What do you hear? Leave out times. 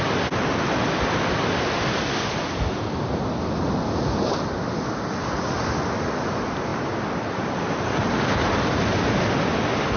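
Ocean surf breaking and washing up the beach, swelling and ebbing as each set of waves comes in.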